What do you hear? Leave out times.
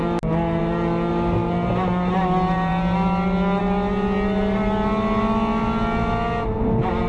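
Mazda Miata race car's four-cylinder engine at full throttle, heard from inside the stripped cabin, its note climbing slowly.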